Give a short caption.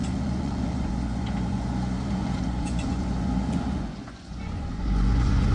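JCB backhoe loader's diesel engine running steadily as the machine pushes gravel with its front bucket.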